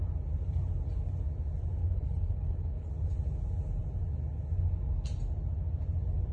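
Steady low rumble of a boat's diesel engine running while lying alongside a ship, with one brief high-pitched click about five seconds in.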